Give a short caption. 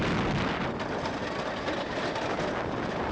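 Wooden roller coaster train running fast on its track: a loud, steady rumble and clatter mixed with heavy wind buffeting the microphone.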